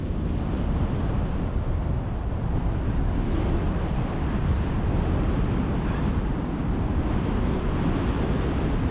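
Wind buffeting the microphone, a steady low rushing noise.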